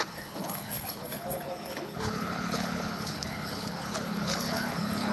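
Small engine of a child's mini motorcycle starting about one and a half seconds in and then running steadily, after a few knocks and clicks as the boy gets on.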